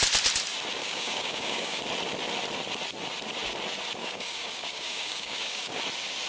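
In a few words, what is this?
fireworks fountain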